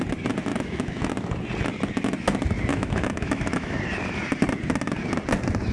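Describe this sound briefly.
Fireworks display: a dense, unbroken barrage of bangs and crackles.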